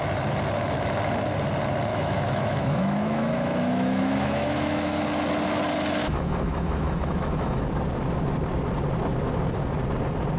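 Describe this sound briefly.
Drag-racing engines, including a turbocharged Pro Mod S10 truck's, running loudly at the starting line.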